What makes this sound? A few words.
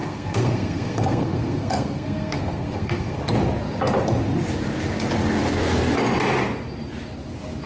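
hand tools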